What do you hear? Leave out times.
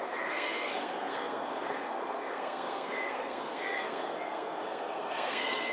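Birds calling around a roost tree: many short scattered calls and a few louder harsh calls.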